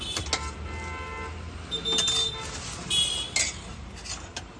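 Busy street traffic rumbling, with vehicle horns sounding several short times, and a steel ladle clinking against steel pots and bowls, loudest right at the start.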